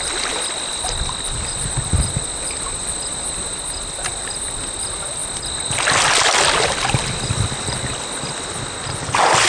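Feet in sandals wading through shallow water onto a rocky shore. There are splashing swishes about five and a half seconds in and again, loudest, near the end. Before that there is only a low steady background of wind and water.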